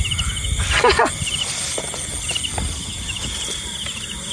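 Field crickets chirping: a steady, rapid series of short high chirps repeating evenly, over a low rumble.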